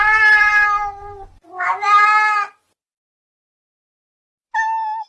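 Cat meowing: two long, drawn-out meows back to back, then after a silent gap a single short, higher-pitched mew. A burst of noise begins near the end.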